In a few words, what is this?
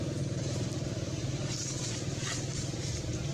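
engine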